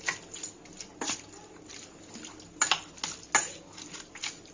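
A steel spoon stirring raw chicken pieces through a thick wet marinade in a stainless steel bowl. The mixture squelches, broken by irregular clinks and scrapes of the spoon against the bowl.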